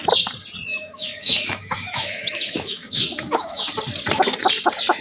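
A hen clucking in short, scattered calls, with small clicks and rustles between them.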